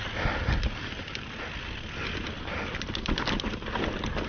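Kona Process 153 full-suspension mountain bike rolling down a rocky trail: steady tyre and frame noise over the rock. About three seconds in comes a quick run of sharp clicks.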